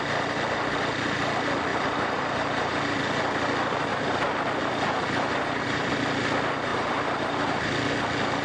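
Aprilia Falco's 1000 cc V-twin engine running steadily while the motorcycle cruises at about 38 mph, heard from the rider's seat.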